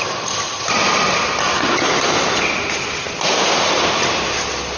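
Badminton rally: several sharp racket strikes on the shuttlecock, the loudest about three and a half seconds in, mixed with sneaker squeaks on the court floor. The strikes echo in a large hall.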